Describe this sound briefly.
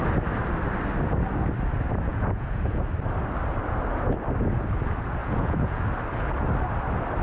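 Whitewater rapids of the South Fork Payette River at high water, about 3000 cfs, rushing steadily around a raft.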